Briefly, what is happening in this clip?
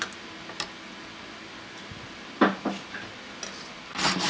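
Cordless drill boring into a pine block.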